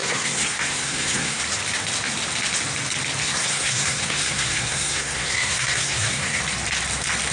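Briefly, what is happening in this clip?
Steady rain falling on wet concrete, an even hiss dotted with sharp ticks of individual drops.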